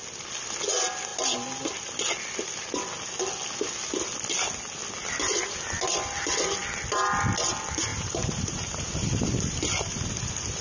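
Onions and green chillies sizzling in hot oil in a black metal kadai, with a metal ladle scraping and clinking against the pan as they are stirred.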